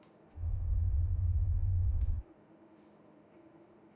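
A loud, deep bass rumble lasting about two seconds, starting abruptly about half a second in and cutting off suddenly.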